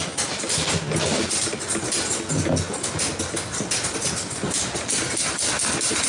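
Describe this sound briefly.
A Barbet dog panting softly while it is handled on a grooming table, with faint rustling and light clicks. The sound drops out completely for a moment just after it begins.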